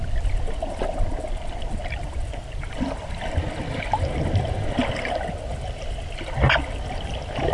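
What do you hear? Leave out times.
Seawater heard through a camera held underwater: a steady, muffled sloshing wash, broken by a few short knocks.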